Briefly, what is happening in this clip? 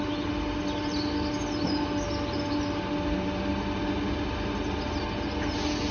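British Rail Class 507 electric multiple unit standing at a platform, its equipment giving a steady hum with a held tone, over a few faint high chirps.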